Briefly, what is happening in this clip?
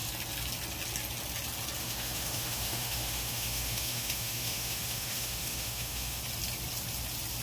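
Water gushing steadily out of an RV water heater's open drain as the tank is emptied, the stream splashing onto the ground below.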